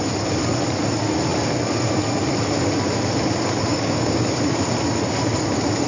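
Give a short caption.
A hall full of people playing handheld percussion instruments together with a drummer on a drum kit, a dense, steady wash of sound.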